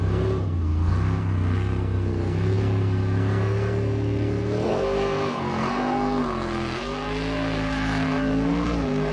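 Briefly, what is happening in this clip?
Formula Offroad unlimited-class buggy's engine revving hard under load as it claws up a steep dirt slope.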